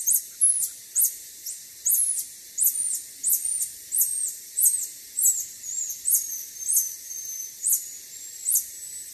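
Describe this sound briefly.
Tarsiers calling.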